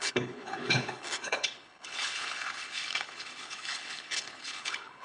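A ceramic pumpkin jar and its lid knock and clink a few times in the first second as they are handled and set down. From about two seconds in, paper money rustles steadily as a pile of dollar bills is spread out by hand.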